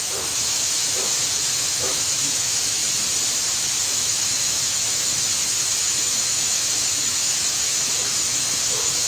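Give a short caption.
Steady high-pitched drone of a tropical insect chorus.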